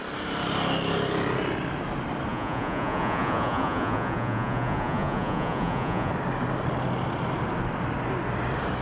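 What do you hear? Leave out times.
Steady city road traffic.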